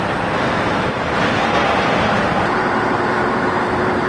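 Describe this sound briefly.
Steady road traffic noise.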